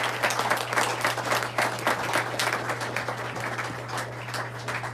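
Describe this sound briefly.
Audience applauding.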